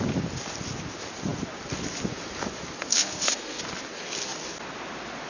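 Wind rumbling on the microphone outdoors, with faint voices in the first second or two and a few short scuffs about three seconds in, settling to a steady hiss.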